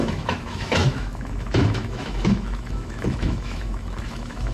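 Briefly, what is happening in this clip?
Curry goat stew boiling in an uncovered frying pan over a gas burner: steady bubbling.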